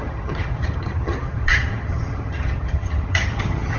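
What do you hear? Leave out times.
Small metal hand tool scraping and clicking against a gypsum plaster panel in short, irregular strokes, with two sharper clicks.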